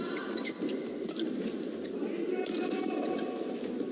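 Badminton rally: rackets strike the shuttlecock several times at uneven intervals with sharp cracks, over the steady noise of an arena crowd.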